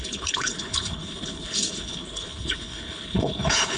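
Lemonade dripping and splashing lightly, with a few small clicks. A steady high-pitched insect drone runs underneath.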